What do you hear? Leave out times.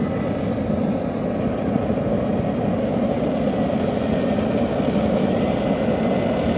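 Twin-propeller electric RC model OV-10 Bronco running on the ground, its turboprop sound module playing a steady turbine whine over the propeller noise.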